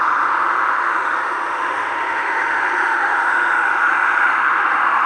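Sentinel shunter diesel engine sound from a Loksound 5 DCC decoder, played through the model locomotive's small speaker with little bass, running steadily and growing a little louder toward the end.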